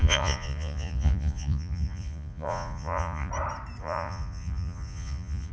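Wolfdogs vocalizing with short whines and grumbles, in a bunch near the start and again about two and a half seconds in.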